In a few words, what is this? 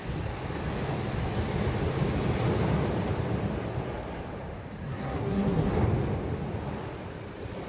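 ocean waves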